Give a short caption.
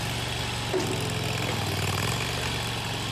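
AGT LRT23 tracked mini skid steer's engine running steadily as the machine is operated, with a few sharp clanks.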